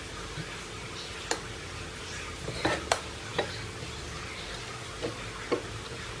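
Light scattered clicks, about six over a few seconds, as metal tweezers and a soldering-iron tip touch a handheld radio's circuit board while its transistor is desoldered, over a low steady hum.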